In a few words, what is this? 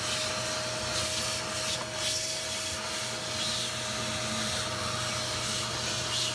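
vacuum cleaner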